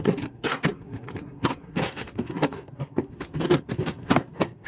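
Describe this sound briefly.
Clicks and knocks from objects being handled and set down.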